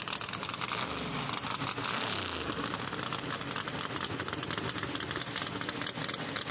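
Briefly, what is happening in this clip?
Drag-race engine of a first-generation Chevrolet Camaro running loud and choppy on the track.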